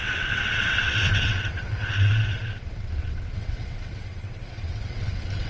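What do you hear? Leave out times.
Airflow rushing and buffeting over the camera's microphone during paraglider flight, a steady low rumble.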